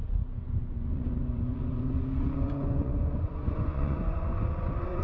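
Car engine accelerating steadily, its pitch rising slowly over several seconds, over heavy low wind and road rumble on the microphone.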